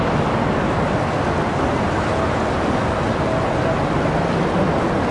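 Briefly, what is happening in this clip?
Steady rush of water and wind on the microphone.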